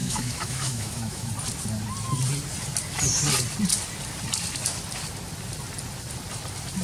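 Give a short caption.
Macaques moving on a ground of dry leaves, with scattered short crackles and clicks over a low, uneven murmur.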